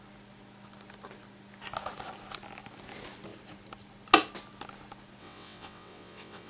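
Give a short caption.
Scattered clicks and rustles of handling over a steady low hum.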